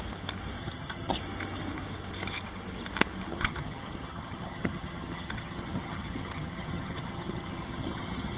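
Caterpillar 3126 inline-six turbo diesel of a dump truck idling with a steady low hum. Scattered sharp clicks sit over it, the loudest two about three and three and a half seconds in.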